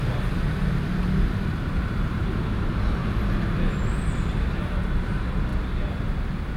中山區集英里, Taipei City - Night at the intersection
.Night at the intersection, Sitting on the roadside, Traffic Sound
Please turn up the volume a little. Binaural recordings, Sony PCM D100+ Soundman OKM II